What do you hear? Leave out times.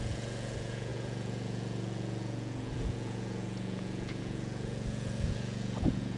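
An engine idling steadily with an even, unchanging hum, and a couple of faint knocks.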